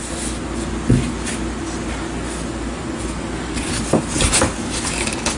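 Light handling noises from objects set down on a table: one sharp knock about half a second in and a few softer taps a little after the midpoint, over a low steady hum.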